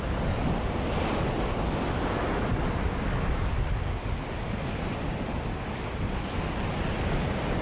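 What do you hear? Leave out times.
Ocean surf breaking and washing up the sand in a steady rush, with wind buffeting the microphone.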